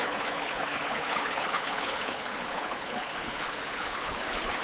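Small rainforest stream splashing over mossy rocks in a little cascade: a steady rush of running water.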